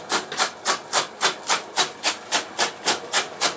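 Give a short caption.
A 1970 electric chaff cutter chopping green corn stalks.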